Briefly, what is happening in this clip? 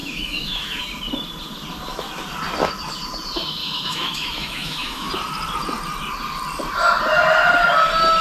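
A flock of free-range chickens calling and clucking, with a rooster crowing.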